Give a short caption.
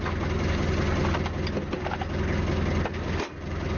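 Tractor engine running at a steady idle.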